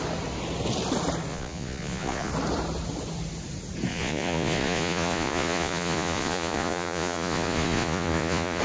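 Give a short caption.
Small ocean waves breaking and washing up on a sandy beach.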